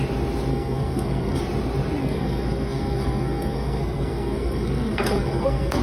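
Steady café room noise: a constant low hum of equipment and ventilation with a faint murmur. Two sharp clicks or knocks about five and a half seconds in.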